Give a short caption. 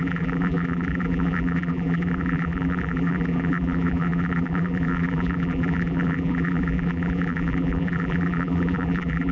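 Steady rush of wind over the microphone and road noise while riding a road bike, an unbroken low drone with no let-up.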